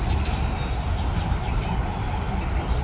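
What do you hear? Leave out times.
Outdoor park ambience.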